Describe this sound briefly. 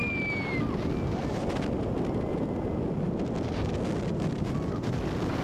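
Loud, steady rush of wind on a head-worn camera microphone in the front row of a Bolliger & Mabillard hyper coaster at speed, with the train rumbling along the steel track. Riders shout and scream briefly several times.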